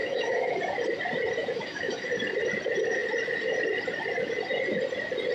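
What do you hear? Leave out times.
Air drawn from the radiator bubbling through the test fluid of a combustion leak block tester as its suction bulb is worked, checking the coolant for combustion gases from a blown head gasket. A steady high thin tone runs underneath.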